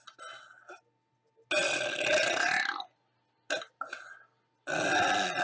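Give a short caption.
A woman belching deliberately and loudly.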